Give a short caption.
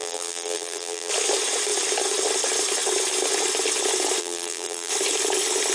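Bathroom sink filling from a running tap: a steady rush of water pouring into the basin.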